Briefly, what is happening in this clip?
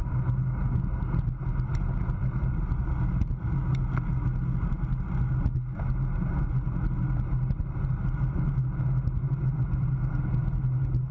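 Steady low wind rumble on a road bike's handlebar-mounted camera microphone, riding at about 25 mph, with scattered faint clicks.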